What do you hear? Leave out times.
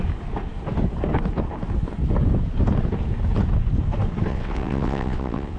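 Mountain bike riding downhill on a dirt trail over roots: tyres on dirt and the bike rattling with many small knocks over bumps, with wind on the microphone.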